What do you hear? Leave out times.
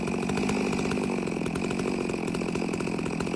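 Two-stroke chainsaw felling a dead standing tree.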